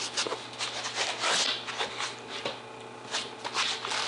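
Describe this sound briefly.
Cardboard and paper packaging being handled while a camera box is opened: irregular rustles, scrapes and light knocks of box parts sliding and being set down.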